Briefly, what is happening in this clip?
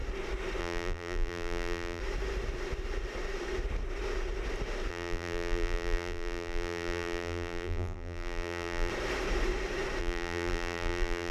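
Loud, steady storm wind rushing and buffeting the microphone with a heavy low rumble, over a steady droning hum.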